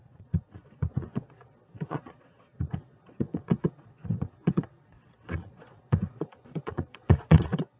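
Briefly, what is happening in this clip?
Typing on a computer keyboard.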